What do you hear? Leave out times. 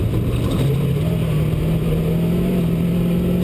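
Off-road race truck's engine heard from inside the cab at racing speed, its pitch climbing and dropping several times as the revs rise and fall, over constant noise of the running truck and its tyres on dirt.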